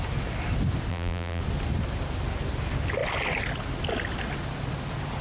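Steady outdoor wind and water noise at the shore: a low rumble with hiss, plus a couple of brief faint sounds in the middle.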